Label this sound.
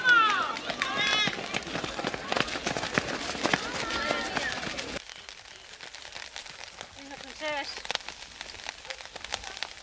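crowd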